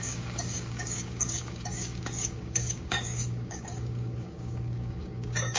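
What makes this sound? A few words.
whisk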